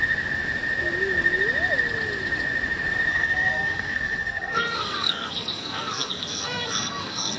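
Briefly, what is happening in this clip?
Rainforest ambience: a steady high insect drone with a few low bird notes.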